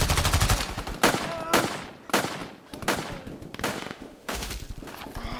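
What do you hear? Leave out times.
Gunfire.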